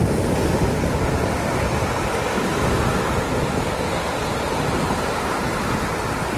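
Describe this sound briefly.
Pacific Ocean surf.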